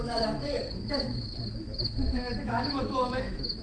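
Cricket chirping steadily, a short high chirp repeating a little more than once a second, with indistinct voices beneath it.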